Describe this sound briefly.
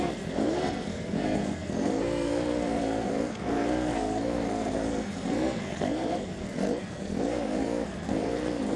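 Honda CRF150R dirt bike's single-cylinder four-stroke engine running under load on a trail ride, its pitch rising and falling over and over with the throttle, heard close up from the rider's helmet, with occasional knocks from the bumpy ground.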